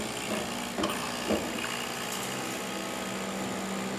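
Capsule coffee machine's pump buzzing steadily as it brews espresso into a mug, with a couple of sharp clicks about a second in.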